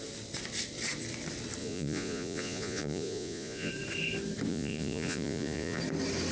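A deck of tarot cards handled and shuffled by hand, giving quiet rustles and a few soft clicks about a second apart. Near the end the deck is spread out across a cloth-covered table.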